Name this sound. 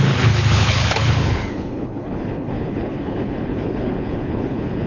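motorcycle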